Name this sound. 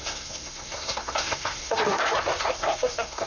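chicken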